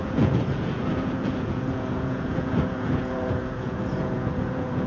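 Light aircraft engine and propeller droning steadily overhead, with wind rumbling on the microphone.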